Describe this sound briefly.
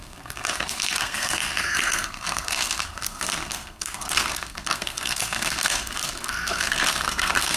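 Plastic wrapper of a cracker pack crinkling and rustling in irregular bursts as small hands tear it open and pull the crackers out.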